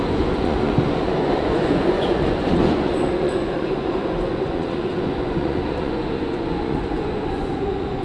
Soundscapes > Urban
Subway Ride in NYC
New York City subway empty car background sounds.
nyc, Subway, subwaycar